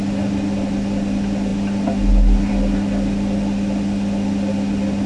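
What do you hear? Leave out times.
Steady machine hum holding one constant pitch.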